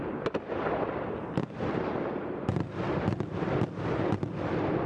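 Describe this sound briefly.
Aerial firework shells from a La Rosa Artists Fireworks display bursting in a rapid, continuous barrage of bangs.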